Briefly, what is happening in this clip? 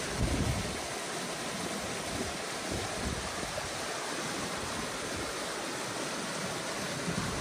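Water rushing through a breached beaver dam: a steady churning rush of muddy water pouring through the gap into a ditch.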